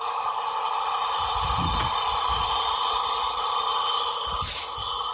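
Homemade motorised sieve shaker switched on: its small motor and the hanging round mesh sieve run with a steady hum and rattle from just after the start, with a couple of low knocks and a short hiss about four and a half seconds in.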